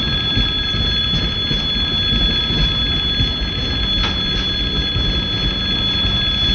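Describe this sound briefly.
Freight train rolling past on the rails with a steady rumble, while the level crossing's warning bell rings continuously.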